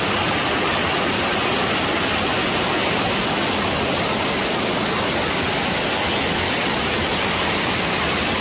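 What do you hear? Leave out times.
A waterfall cascade rushing over rock ledges: a loud, steady wash of falling water.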